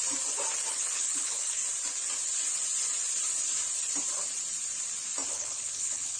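Sliced onions and garlic sizzling in hot oil in a kadai, a steady loud hiss, as a slotted spatula stirs them with a few light scrapes against the pan. The onions have just gone into smoking-hot oil to fry.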